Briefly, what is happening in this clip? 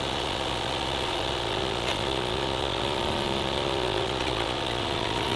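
Kubota U35-4 mini excavator's diesel engine running steadily under hydraulic load as it digs, its note shifting slightly with the work.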